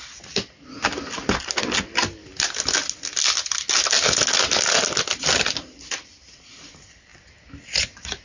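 Yu-Gi-Oh trading cards being flipped through by hand and set down on a playmat. A dense run of papery sliding and snapping lasts several seconds, then a few separate light clicks come near the end.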